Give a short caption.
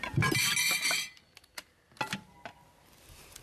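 Knife sawing through the crisp, sesame-topped crust of a freshly baked braided bread: a run of crackling cutting strokes with the crinkle of parchment paper under the loaf.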